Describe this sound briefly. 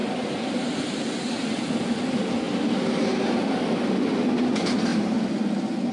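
Renfe electric multiple-unit passenger train moving past and drawing away along the platform.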